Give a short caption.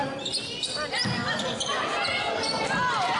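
Live basketball game sound in a gym: a basketball dribbling on the hardwood floor, sneakers squeaking, and indistinct voices of players and spectators echoing around the hall.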